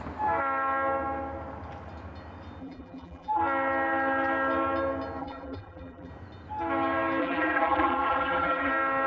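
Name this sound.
train horn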